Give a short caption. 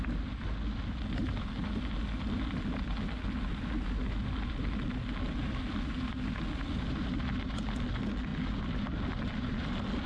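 Wind buffeting a moving microphone: a loud, steady rumbling rush with no breaks.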